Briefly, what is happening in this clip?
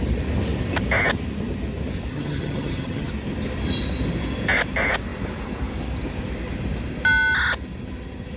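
Freight train of flatcars and tank cars rolling past: a steady rumble of steel wheels on rail.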